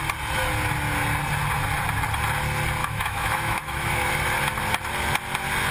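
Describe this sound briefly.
Race car at speed, heard from a camera mounted beside a rear slick tire: engine running under a heavy rush of wind and road noise, with the level dipping briefly several times.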